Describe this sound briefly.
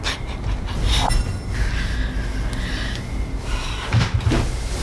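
A person shifting about in bed in a quiet room: a few scattered soft knocks and thuds.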